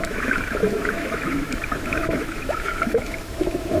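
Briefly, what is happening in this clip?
Underwater sound through a camera's waterproof housing while snorkelling: a muffled wash of water with a steady hum, and a single sharp knock late on.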